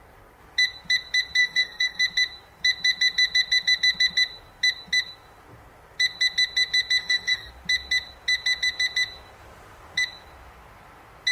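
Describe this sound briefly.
Touch control panel of a Navplus AF-338 air fryer beeping as its buttons are pressed.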